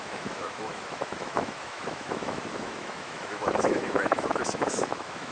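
Wind on the microphone over a steady outdoor hiss, with a person's indistinct voice, loudest about three and a half to four and a half seconds in.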